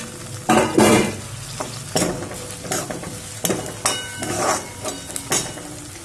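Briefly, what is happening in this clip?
Chopped onion, green chillies and curry leaves sizzling in oil in an aluminium kadai, stirred with a steel spoon that scrapes and clinks against the metal pan.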